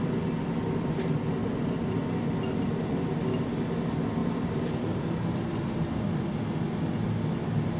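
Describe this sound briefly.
A steady machine hum, like a shop fan or air conditioner, runs throughout. Over it come faint, scattered light clicks of small metal carburetor parts and pliers being handled on the bench.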